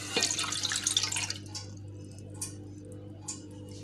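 Cornflour slurry poured from a bowl into a steel pan, splashing for about a second and a half, then a few faint drips.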